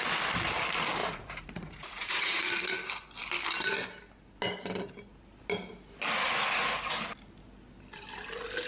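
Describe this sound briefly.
Ice cubes scooped from a freezer ice bin and dropped into insulated stainless-steel water bottles, clattering in three loud bursts.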